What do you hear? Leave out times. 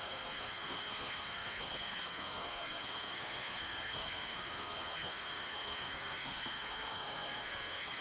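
A loud, steady, high-pitched whine with a fainter lower tone beneath it, over a constant hiss.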